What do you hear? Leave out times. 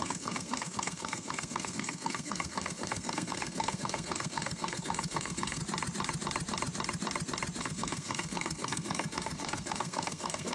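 Stuart No. 9 model single-cylinder slide-valve mill engine running on live steam, its exhaust and motion beating fast and evenly.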